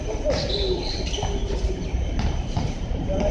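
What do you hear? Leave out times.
Basketball being dribbled and bouncing on a hard outdoor court: a series of sharp thuds at uneven intervals. Short chirping calls sound in the background.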